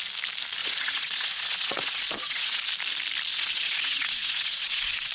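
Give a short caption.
Chicken pieces sizzling in hot oil in a frying pan over a wood fire.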